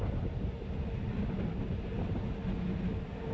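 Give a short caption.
Wind buffeting a camera fixed to the carriage window, over the steady running noise of a Rhaetian Railway Bernina line passenger train's wheels on the rails.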